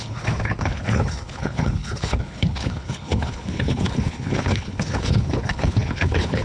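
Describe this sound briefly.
Irregular knocking, scraping and rustling with a low rumble throughout, the handling noise of asphalt shingles and a handheld camera being moved about close to the microphone.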